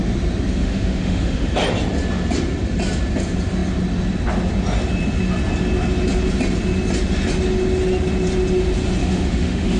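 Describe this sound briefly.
Covered hopper cars of a freight train rolling past, steel wheels on the rails giving a steady rumble with scattered clicks and clacks.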